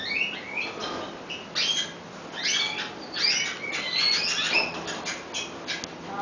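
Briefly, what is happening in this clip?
Bananaquit (cambacica) calling.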